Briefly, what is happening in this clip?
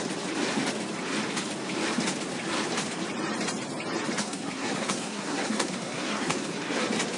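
Automatic flatbed die-cutting machine running: a steady, dense mechanical clatter of rapid clicks and rattles that keeps on without a break.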